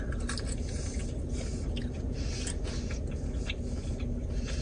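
A person chewing a mouthful of fried chicken nugget, faint wet mouth clicks over a low steady hum.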